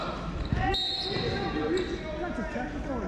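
Referee's whistle blown twice, once about a second in and again near the end, with a short steady shrill tone each time, over gym crowd and court noise. The whistle stops play for a technical foul.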